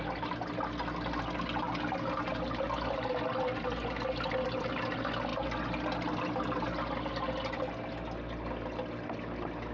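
Water in a 40-gallon fish tank trickling and splashing, with many small sharp drips and splashes over a steady low hum.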